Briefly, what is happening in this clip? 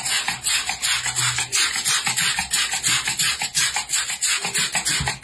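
A plastic trigger spray bottle squeezed over and over in quick succession, each pump giving a short hiss of mist.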